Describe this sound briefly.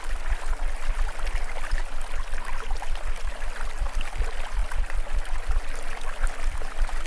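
Steady rushing water sound like a stream.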